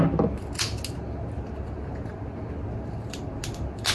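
Hard raw peanut shells cracking and splitting apart by hand: a loud crack with crackling at the start, a sharp snap just under a second in, and a few faint clicks near the end.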